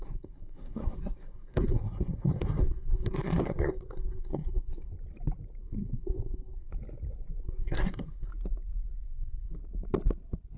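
Irregular knocks, thumps and scrapes of handling on the wooden deck of an open fishing boat, over a steady low rumble, with louder scraping bursts about three and a half seconds in and again about eight seconds in.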